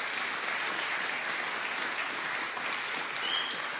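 Crowd applauding, a steady dense clapping, with a brief high whistle about three and a half seconds in.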